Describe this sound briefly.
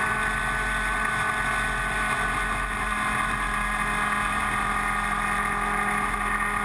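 IAME Leopard 125cc two-stroke kart engine running hard, a loud, even drone whose pitch holds nearly steady.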